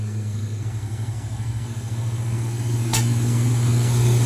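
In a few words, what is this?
truck engine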